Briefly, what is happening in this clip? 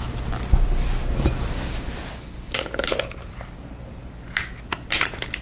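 Silicone whisk stirring flour and cocoa powder into melted chocolate in a glass bowl: a steady scraping swish.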